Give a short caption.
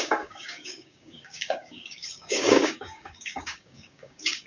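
Two people eating rice by hand: quiet, irregular chewing and lip-smacking clicks.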